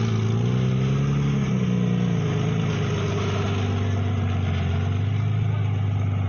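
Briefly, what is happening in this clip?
Off-road racing 4x4's engine idling steadily.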